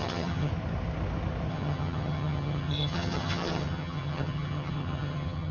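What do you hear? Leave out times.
Diesel engines of a backhoe loader and a New Holland farm tractor running steadily.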